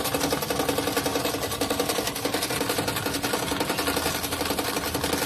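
Arcade token dispenser paying out: a fast, even stream of tokens clattering into a plastic bowl held under the chute, over the steady hum of the dispensing mechanism.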